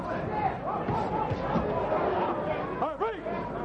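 Indistinct voices talking over arena crowd chatter, with a brief louder call that rises and falls a little after three seconds in.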